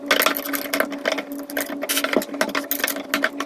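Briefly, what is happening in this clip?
Plastic Lego bricks clicking and rattling as loose pieces are picked from a pile on the table and pressed onto the model: many small irregular clicks, over a steady low hum.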